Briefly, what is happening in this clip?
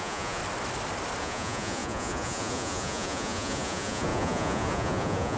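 Wind rushing over a camera microphone held out of a moving car's window, mixed with tyre and road noise.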